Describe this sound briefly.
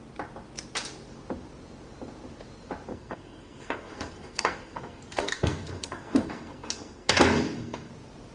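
Hand crimping tool pressing butt connectors onto headlight wires, with scattered clicks and knocks of tools and wire handled on a metal workbench.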